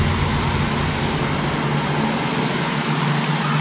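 DJI Mavic Pro's internal processor cooling fan running steadily, an even hiss with a low hum: the fan is working.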